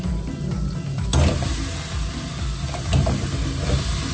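Shrimp frying in butter in a pan, sizzling steadily, with a sharp knock about a second in and a lighter one about three seconds in.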